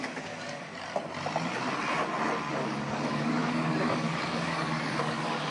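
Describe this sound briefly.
Forklift engine running under load as the truck ploughs through deep standing water, its steady engine tone under the noise of water splashing and spraying.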